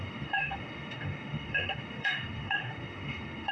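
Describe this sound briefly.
A metal ladle clinking and tapping against a ceramic plate and a steel pot as ground spices are scraped off the plate, about seven short ringing clinks at uneven intervals.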